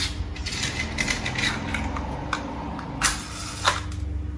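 A lighter being worked to light a tea light: a series of sharp clicks and scrapes, the loudest about three seconds in, over a steady low hum.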